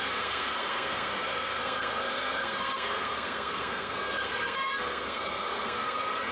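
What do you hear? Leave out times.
Crane ship's machinery running with a steady mechanical drone, with occasional metallic clanks and short squeals while the boom works.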